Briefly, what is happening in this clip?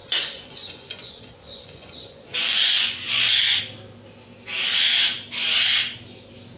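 Metal spoon clinking against a metal mixing bowl and a plate as sticky dumplings are scooped across.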